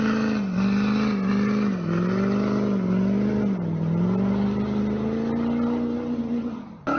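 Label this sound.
car engine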